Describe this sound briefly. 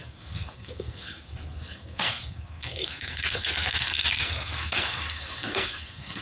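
Oil palm fronds and fruit bunches being cut with a long-poled harvesting sickle.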